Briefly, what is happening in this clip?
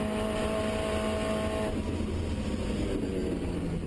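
Classic racing car's engine at racing speed, heard from inside the cockpit.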